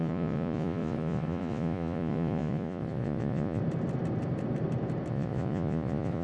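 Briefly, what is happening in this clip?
Diesel engine of a Dr12 locomotive running steadily, heard inside the cab as the train rolls along.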